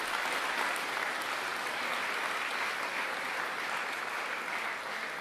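Large audience applauding steadily, the clapping starting to die down near the end.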